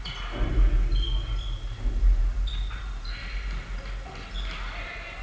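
Futsal game in a sports hall: players' shoes squeak briefly and repeatedly on the wooden floor, with a few thuds of feet and ball. A low rumble swells and is loudest in the first half.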